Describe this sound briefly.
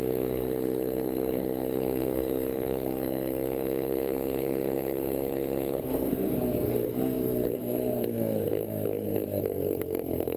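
Rieju Marathon 125 AC's single-cylinder four-stroke engine running through an open, unbaffled exhaust while being ridden.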